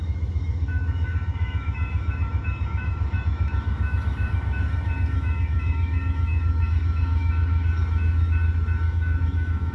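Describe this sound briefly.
Steady low rumble of an approaching Amtrak train led by a GE P42 diesel locomotive.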